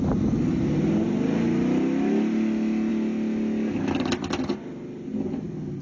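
Ford Mustang GT's 5.0 V8 revved up quickly, held at high revs for a couple of seconds, then let fall back, with a smaller second blip near the end. The exhaust sounds muffled because the catalytic converters have melted. A few sharp clicks come as the revs drop.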